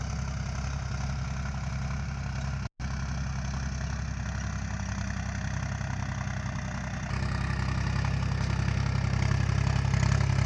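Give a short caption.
Mahindra 275 DI tractor's three-cylinder diesel engine running steadily while pulling a cultivator.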